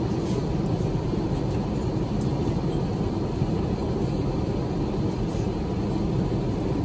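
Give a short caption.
Steady low cabin roar of an Airbus A350-900 in flight: engine and airflow noise heard from inside the passenger cabin.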